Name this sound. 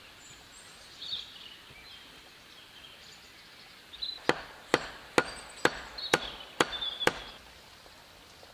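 wood strikes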